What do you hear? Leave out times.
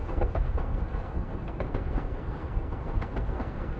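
Steam train hauled by Bulleid Battle of Britain class Pacific 34053 running along the line, heard from a coach behind the engine, with wheels clacking over the rail joints.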